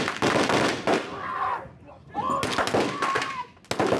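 A dense run of sharp cracks and pops, like firecrackers, from staged film-set gunfire effects. It is thickest in the first two seconds; after a brief lull a voice shouts over more scattered cracks.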